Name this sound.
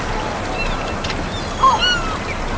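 birds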